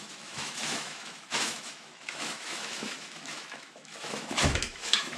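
Rustling and crinkling of packaging being handled, with scattered small clicks and a dull thump about four and a half seconds in.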